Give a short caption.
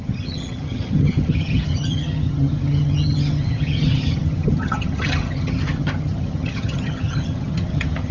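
Handling noise as a fish is landed by hand on light spinning gear: a few dull thumps and knocks, over a steady low wind rumble on the microphone, with faint splashing of water.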